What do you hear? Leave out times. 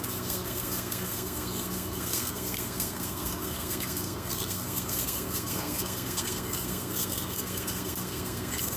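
Blue II steel knife blade stroked back and forth on a wet Wakasa awasedo Japanese natural sharpening stone: a faint, steady rubbing and scraping of steel on stone, over a steady low hum.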